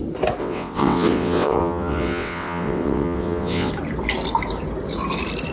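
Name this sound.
pouring liquid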